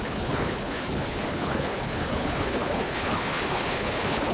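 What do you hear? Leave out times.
Motorboat running at speed: a loud, steady rush of water churning along the hull, over a low engine hum, with wind buffeting the microphone.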